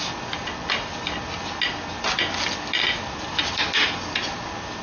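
Collapsible photo light stand being unfolded, its metal legs and tubes clicking and knocking against their plastic joints as they swing open: about half a dozen sharp clicks and rattles, the loudest about three and four seconds in.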